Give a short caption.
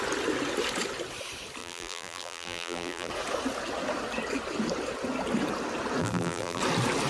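Sea water washing and splashing against rocks, surging louder and softer.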